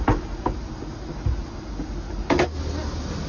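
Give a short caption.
Knocks and clunks of a caravan's dinette tabletop being handled and set in place, with lighter clicks and rattles between.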